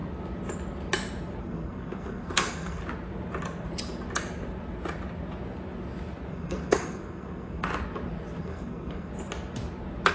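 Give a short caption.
Riddell Speedflex facemask clip and quick-release tool clicking and tapping against the helmet shell and facemask as the clip is worked into place: about a dozen short, sharp clicks at irregular intervals.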